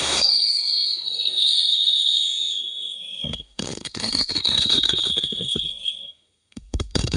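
Small ground fountain firework burning: a spray of hissing, then a high whistle that falls slowly in pitch, a second falling whistle with crackling, and a final burst of crackling hiss. The sound stops abruptly between parts.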